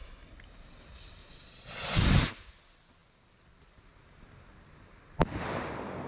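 Sky Monster skyrocket: the lit fuse fizzes, a loud whoosh about two seconds in as the rocket launches off its stick, then one sharp bang about five seconds in as it bursts overhead, with a fading hiss after it.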